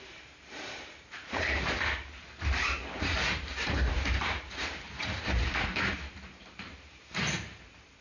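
Wooden bo staff swishing through the air and bare feet stepping and stamping on foam floor mats during a staff kata. The swishes and thuds come in a quick irregular run through the middle, then two more single ones near the end.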